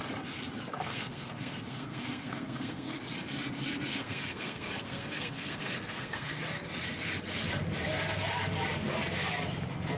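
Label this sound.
rubbing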